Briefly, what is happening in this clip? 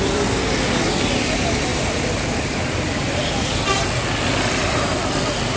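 Diesel engine of a stopped intercity coach idling steadily, under the chatter of a crowd of passengers gathered around it.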